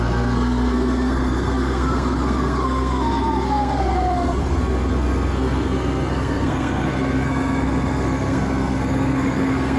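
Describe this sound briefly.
Fire truck siren wailing: each cycle rises quickly.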